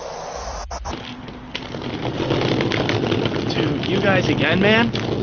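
Outdoor background noise that starts abruptly with about a second and a half of hiss and low rumble, which then drops away. A man's voice starts up and grows louder over the last few seconds.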